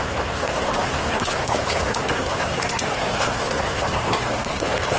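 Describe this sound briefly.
Babbling brook trickling steadily, layered with the sharp, irregular pops and crackles of a wood fire and a faint steady chirring of crickets.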